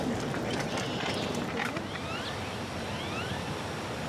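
Outdoor background noise with a few sharp clicks or knocks in the first two seconds, then several short rising whistles from birds.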